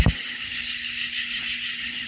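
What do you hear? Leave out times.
Outdoor night ambience: a steady high hiss.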